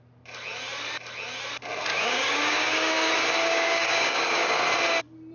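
A small electric motor starts about half a second in, stutters twice, then runs up with a rising whine and cuts off suddenly near the end.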